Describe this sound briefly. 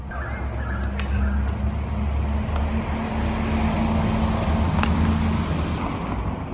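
A car passing on the street.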